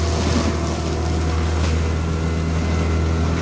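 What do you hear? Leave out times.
CAT 299D3 compact track loader's diesel engine running hard, driving a Cimaf forestry mulcher head grinding through brush. A steady loud drone with a whine whose pitch shifts a little now and then as the head takes load.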